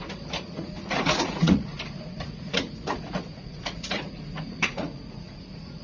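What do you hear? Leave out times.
Sheep pulling and chewing cut grass at a wooden trough.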